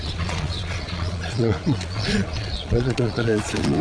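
A man's voice making quiet, hesitant murmurs twice, over a steady low background rumble.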